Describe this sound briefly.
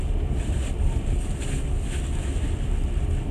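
Steady low rumble of a moving passenger train running along the track.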